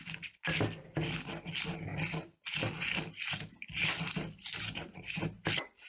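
Stone pestle grinding fried dried chiles de árbol with salt in a volcanic-stone molcajete: a run of rough, gritty grinding strokes with short breaks between them.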